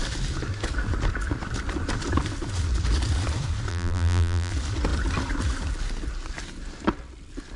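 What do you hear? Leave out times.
Mountain bike rolling over a trail covered in dry leaves: tyres rustling and crunching through the leaves.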